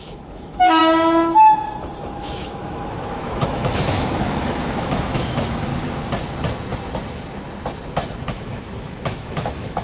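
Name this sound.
train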